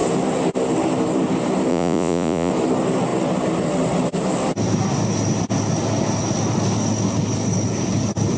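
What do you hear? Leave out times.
Turbine helicopter engine and rotor running steadily, with a high whine over a dense, even drone.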